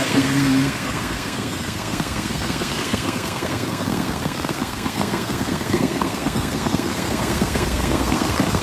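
Heavy rain pouring down steadily, an even hiss.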